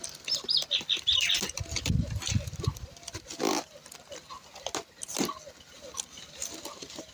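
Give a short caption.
Plastic and paper packaging rustling and crinkling as a parcel is unwrapped by hand, with scattered sharp crackles and taps as a cardboard box is handled.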